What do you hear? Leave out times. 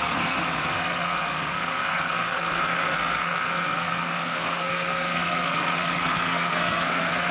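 Bulldozer's diesel engine running steadily at low revs as the machine drives over a plastic feeder.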